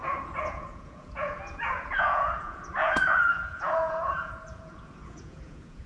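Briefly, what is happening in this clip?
A pack of rabbit-hunting hounds baying in short repeated calls.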